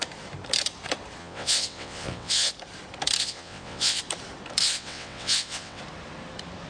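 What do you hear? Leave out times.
Hand ratchet wrench clicking as it unscrews an oil filter housing cap.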